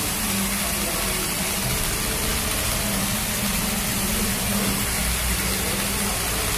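Small electric motors and gearing of Lego WeDo 2.0 walking robots whirring faintly, a low hum that comes and goes under a steady hiss.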